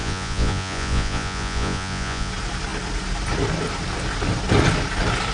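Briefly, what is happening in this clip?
Diced tempe sizzling in hot oil in a frying pan, with a few knocks and scrapes of a slotted spoon and spatula against the pan.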